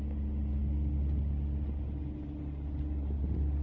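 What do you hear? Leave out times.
Low, steady mechanical hum at a constant pitch, like a motor or engine running at idle.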